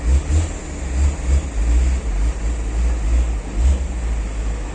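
Low, uneven rumble of truck engines during a ferry's vehicle unloading.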